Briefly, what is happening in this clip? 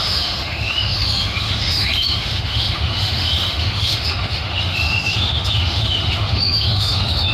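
Small birds chirping throughout.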